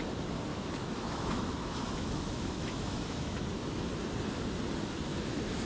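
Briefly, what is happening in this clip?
Ocean surf breaking and foamy wash surging up the beach, with wind buffeting the microphone.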